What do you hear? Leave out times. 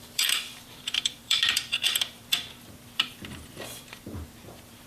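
Metal hand tools clinking and clicking against bolts and engine metal as wrench work loosens the alternator mounting bolts: irregular sharp clinks, some in quick clusters.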